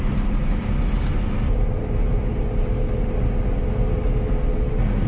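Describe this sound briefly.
John Deere 9760 combine running steadily under load while harvesting soybeans, a constant engine and machinery hum.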